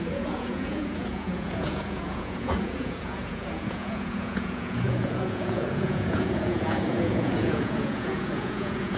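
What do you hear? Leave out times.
Indistinct talking in a workshop, with a few sharp metallic clinks.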